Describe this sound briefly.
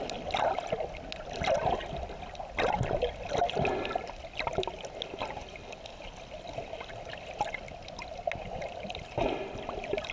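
Water moving around a camera's microphone while it is submerged and moving through the sea: a steady muffled rush, broken at irregular moments by sharp clicks and knocks.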